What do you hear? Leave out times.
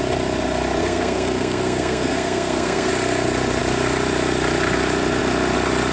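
Engine of a Wolf-Garten ride-on garden tractor running steadily as it pushes snow with a front blade.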